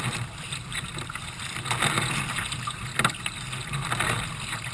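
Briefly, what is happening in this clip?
Racing kayak under way in choppy water.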